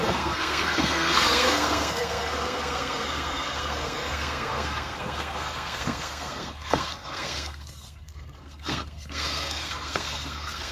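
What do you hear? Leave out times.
Scale RC crawler trucks wading through deep creek water: steady splashing and churning from the wheels, with the whine of their electric motors and gears.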